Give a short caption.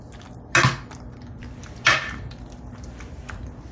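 A metal spoon stirring baked ziti in a metal casserole pan: soft squishing of pasta, sauce and ricotta.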